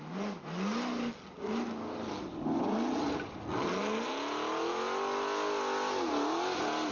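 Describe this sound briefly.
Rock bouncer race buggy's engine revving hard under load on a hill climb. Its pitch rises and falls again and again as the throttle is worked, with a few sudden short drops.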